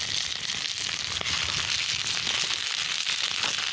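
Wood campfire crackling: a steady, dense stream of small pops and snaps from the burning branches.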